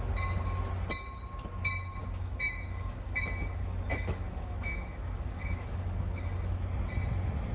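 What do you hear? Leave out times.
Diesel train locomotive running steadily with a low engine drone.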